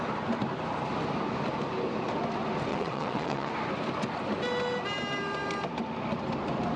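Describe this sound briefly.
Miniature railway train running steadily along the track, heard from one of its riding cars: the steady sound of its wheels on the rails.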